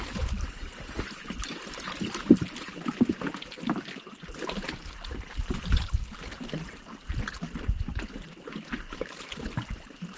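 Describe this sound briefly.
Lake water lapping and trickling against a rocky shoreline.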